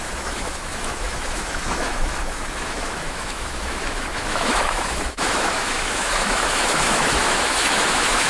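Small waves lapping and washing onto a sandy, rocky shore, a steady wash of water broken once, a little over halfway through.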